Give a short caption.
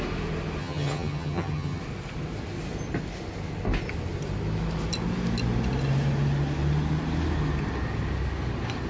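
Road traffic.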